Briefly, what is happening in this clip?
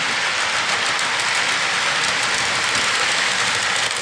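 HO scale model freight train rolling past close by.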